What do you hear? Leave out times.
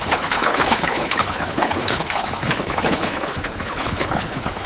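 Horses' hooves clip-clopping on a dirt street, several horses walking at once, so the hoofbeats fall irregularly over a steady background bustle.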